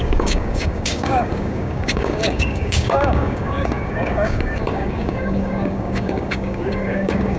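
Tennis balls being struck by racquets and bouncing on a hard court during a volley-and-overhead rally, sharp pops about once a second.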